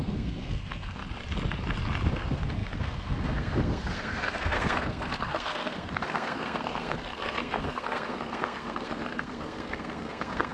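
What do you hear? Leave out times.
Mountain bike riding down a dirt trail: wind buffeting the camera microphone over the rattle and crunch of tyres and frame on rough ground.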